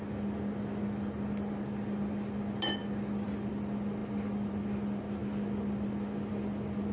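Steady low mechanical hum, as of a kitchen appliance running, with a single ringing clink of a utensil against a dish about two and a half seconds in.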